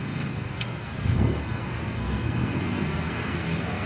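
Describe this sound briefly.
Steady road traffic noise from passing vehicles.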